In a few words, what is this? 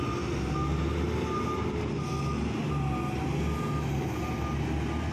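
reversing alarm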